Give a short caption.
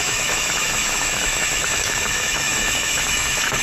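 A pot of green pigeon pea sauce simmering: a steady bubbling hiss, with three sharp clicks.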